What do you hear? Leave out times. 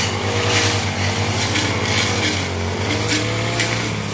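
Two petrol brush cutters running together while cutting grass and brush, their engine pitch rising and dipping continually as the blades take load, with scattered ticking hits from stems and debris.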